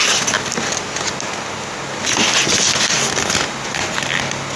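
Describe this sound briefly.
Hands handling crinkly paper and foil craft decorations on a tabletop.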